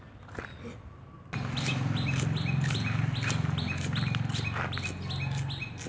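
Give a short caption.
Steel cleaver chopping green onions on a wooden chopping block.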